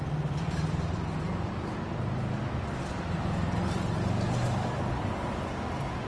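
City street traffic with the steady low engine hum of a city bus on the road.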